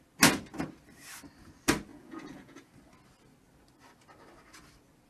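Side panel of a Gigabyte GZ-MA03 PC case being slid and pushed shut onto the chassis: two sharp clunks about a second and a half apart, with a short scrape between them.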